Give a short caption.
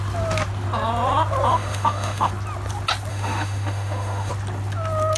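Hens clucking in short calls.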